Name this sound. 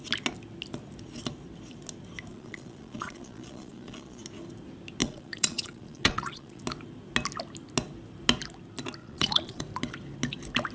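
stirring liquid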